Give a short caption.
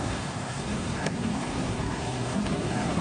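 Jeep Wrangler engine running at low speed in the cab, with water sloshing and splashing around the tyres as it drives through a flooded trail.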